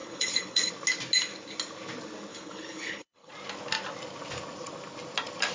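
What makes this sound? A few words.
cooking pots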